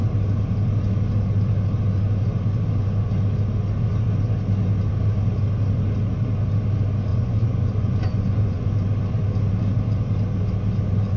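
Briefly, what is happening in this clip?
A steady low mechanical hum.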